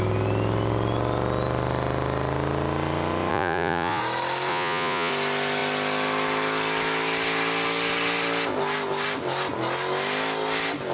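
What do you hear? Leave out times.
An 800 wheel-horsepower dually race truck doing a burnout, loud.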